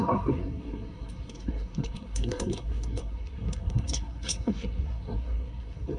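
Scattered small clicks and light rattles of rescue gear being handled, such as harness buckles and carabiners being fitted on a firefighter, over a low steady rumble.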